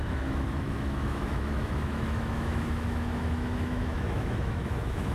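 Motorcycle riding at a steady speed: engine running with a steady hum, under heavy wind and road rumble on the bike-mounted camera's microphone.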